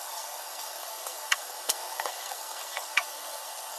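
Scattered light metallic clicks, about seven of them at irregular intervals, from a tap held in a mill-drill's spindle being turned by hand to start threads straight in drilled holes, over a steady faint hiss.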